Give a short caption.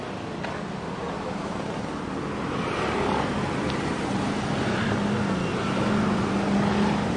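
Street traffic: car and motorbike engines passing on a road, the sound rising and falling.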